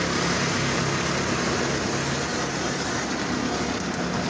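Automatic car wash spraying water and soap over the car, heard from inside the cabin: a steady rushing hiss.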